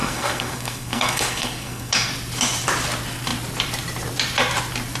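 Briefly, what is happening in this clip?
Hands working parts into a crowded engine bay: scattered light clicks and knocks of plastic and metal parts.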